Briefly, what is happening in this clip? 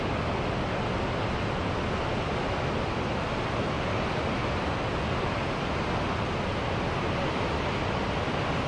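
Miyagase Dam's low-level regular flood outlet discharging during an inspection release: the jet crashes into the churning stilling basin in a loud, steady rush of water.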